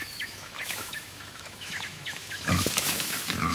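Wild boar grunting: two short, low grunts about three seconds in, over small birds chirping.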